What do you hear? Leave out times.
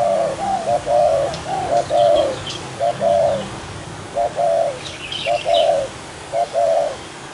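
Spotted dove cooing.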